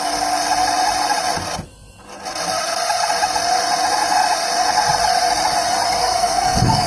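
LG GR-498JMX refrigerator's evaporator fan motor running with a steady mechanical noise that drops out for about half a second about one and a half seconds in, then carries on. The noise comes from the motor itself: its bushing is worn and the motor is faulty.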